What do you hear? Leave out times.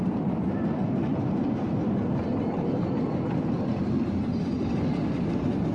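Miniature amusement-park train rolling steadily along its narrow track, heard from a riding car: a continuous rumble with wheel clatter over the rail joints.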